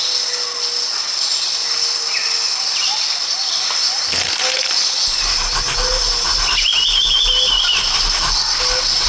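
Steady insect chirring, like crickets, with a few short bird chirps over it.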